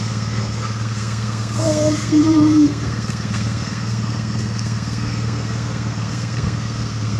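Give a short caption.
A steady low hum, like a motor running.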